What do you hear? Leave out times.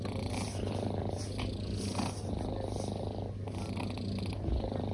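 Domestic cat purring softly and steadily.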